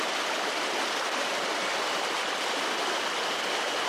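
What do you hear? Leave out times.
River water flowing steadily, a continuous, unbroken rush.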